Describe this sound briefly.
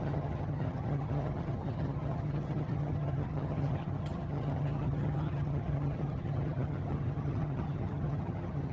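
Steady running noise of an MTR East Rail Line Hyundai Rotem electric train at speed, heard from inside the passenger car. It is a continuous, mostly low-pitched noise that stays even throughout.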